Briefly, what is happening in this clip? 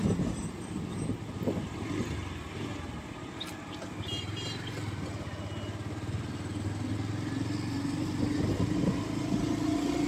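Road noise from riding along a street in a moving vehicle: a continuous rumble of wind and running.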